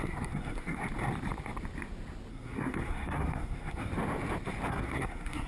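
Handling noise from a camera worn on a dog: irregular rustling, scraping and small knocks as the dog shifts about and the camera rubs against her fur, busier from about halfway through.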